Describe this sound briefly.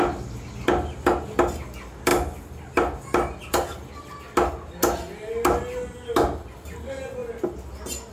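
Butcher's cleaver chopping raw chicken on a wooden log chopping block: sharp thuds of the blade going through meat and bone into the wood.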